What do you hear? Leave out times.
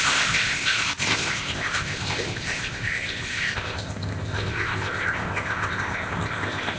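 Hot water poured in a steady stream from a plastic bucket, splashing into a plastic tote of foaming degreaser solution.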